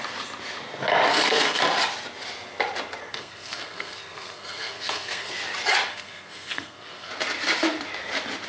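Duct tubes for an RC jet being handled and shifted on a workbench: scattered knocks, clicks and scraping rubs, the loudest a scrape about half a second in.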